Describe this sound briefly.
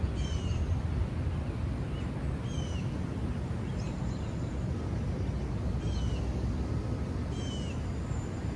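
Wind on the microphone, a steady low rumble.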